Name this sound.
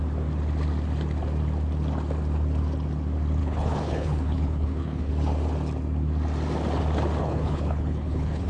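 waves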